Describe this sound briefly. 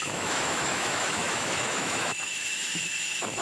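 Vertical band saw running with a steady high whine while its blade cuts raw log sections.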